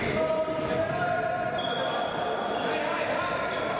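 Indoor floorball game play in a large sports hall: shoes squeaking on the hall floor and the ball and sticks in play, mixed with players' voices, all echoing in the hall.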